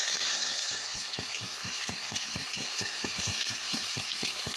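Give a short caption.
Besan-battered chicken pakoras deep-frying in hot oil.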